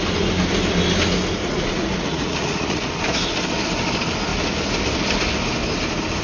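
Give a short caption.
Road traffic passing by.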